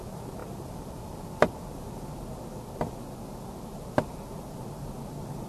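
Steady low background hiss broken by four sharp clicks close to the microphone. The first, about one and a half seconds in, is the loudest, and the last, near the end, is faint.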